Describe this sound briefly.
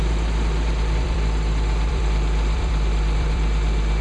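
Caterpillar 3126 7.2-litre inline-six diesel of a yard spotter truck running.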